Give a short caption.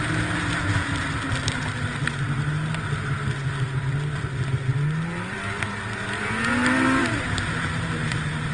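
Snowmobile engine under the rider, running at a steady pitch.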